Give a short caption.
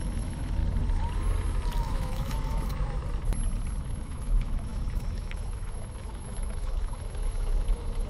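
Low, steady rumble with water sounds, and at times a faint rising-and-falling whine from a small RC crawler's electric motor, all played back slowed down, so lower in pitch.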